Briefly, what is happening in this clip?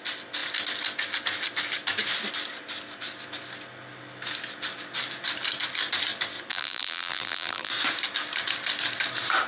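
A hand pressing and patting buttery crushed Oreo crumbs into a foil-lined pan: dense crackling and crinkling in stretches.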